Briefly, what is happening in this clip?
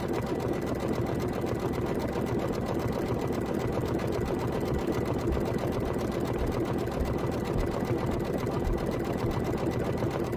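Computerized embroidery machine running steadily.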